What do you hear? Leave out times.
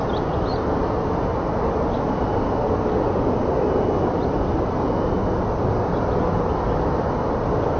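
Steady low rumble of a twin-engine jet airliner's engines climbing away after take-off, heard from far off.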